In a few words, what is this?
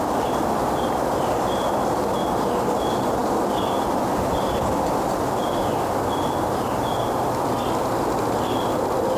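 chirping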